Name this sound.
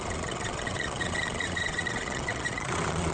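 diesel engine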